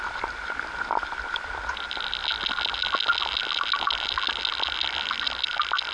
Narkūnai, Lithuania, pond underwater
Underwater microphones in a pond near abandoned raillway
Utenos rajono savivaldybė, Utenos apskritis, Lietuva